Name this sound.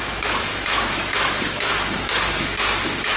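footsteps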